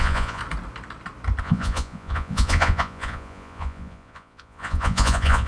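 Typing on a computer keyboard: quick clusters of key clicks with a short lull about three and a half seconds in, then another burst of keystrokes near the end.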